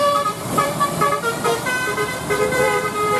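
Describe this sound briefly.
Diesel engine of a heavily loaded Hino selfloader truck hauling an excavator, labouring up a steep grade amid passing road traffic.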